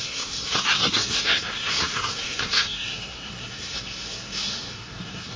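Tamaskan dog rolling and wriggling on her back in grass, making a burst of rustling, crackling noises between about one and three seconds in, then fainter rustles.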